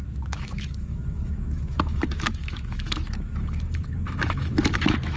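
Irregular short splashes and slaps of water in shallow muddy floodwater, about eight of them, loudest twice near the end, over a steady low rumble.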